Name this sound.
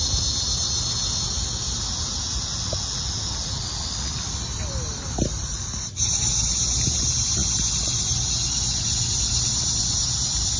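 insects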